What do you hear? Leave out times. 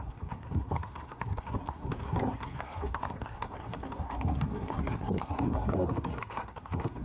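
Hooves of several horses clip-clopping on pavement at a walk, a dense, irregular run of sharp strikes, with people talking among the riders.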